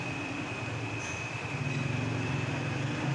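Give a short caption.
Busy market-street noise: a steady rumble of traffic and engines, with a constant thin high tone over it.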